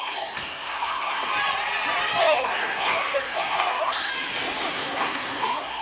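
Live basketball play in a gym: a ball being dribbled on a hardwood court over a steady background of distant voices from players and the crowd, all fairly faint.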